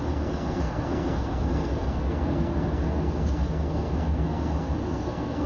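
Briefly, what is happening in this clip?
Stadler Citylink tram-train in motion, heard from inside the passenger car.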